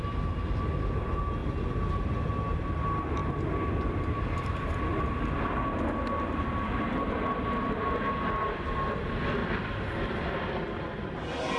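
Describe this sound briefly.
Freight train noise: a double-stack container train rolling past.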